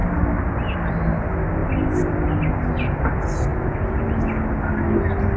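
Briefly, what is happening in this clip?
Birds chirping in short, scattered calls over a steady hum of city traffic.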